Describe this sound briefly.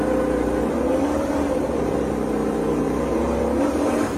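Ducati Panigale V4's V4 engine running through a Termignoni exhaust, freshly started and idling steadily.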